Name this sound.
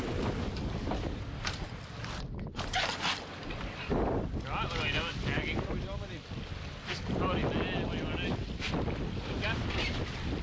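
wind and water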